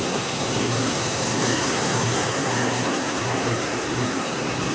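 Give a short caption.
Model HST (InterCity 125) train running on the layout's track.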